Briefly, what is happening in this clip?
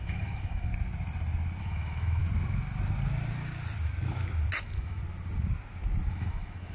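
Small dirt bike's engine running at a distance, a low rumble that swells and fades with the throttle.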